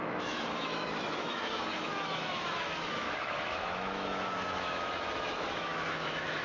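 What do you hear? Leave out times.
Sawmill saw cutting through a log, its high whine dropping in pitch as it takes the load, over the steady running of the mill's engine.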